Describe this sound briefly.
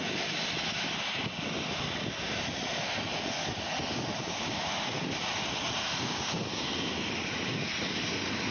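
Boeing 737-800's jet engines running at low taxi power as the airliner taxis past.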